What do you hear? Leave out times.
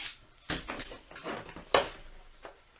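Trading cards and their cardboard box being handled: irregular rustling, sliding and scraping with light taps and clicks as cards are taken out of the box.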